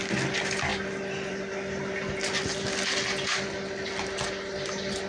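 Hands kneading soft chapati dough in a plastic bowl: a few scattered soft squishes and knocks, over a steady low hum.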